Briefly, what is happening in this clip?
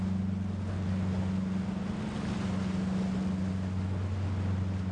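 Marine diesel engines running with a steady low drone, over a wash of water and wind noise.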